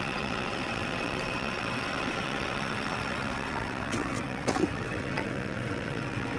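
New Holland Workmaster 75 tractor's diesel engine running steadily as its forks push the engine cradle into the bus, with two sharp knocks about halfway through.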